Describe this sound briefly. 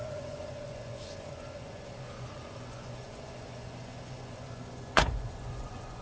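A low steady rumble.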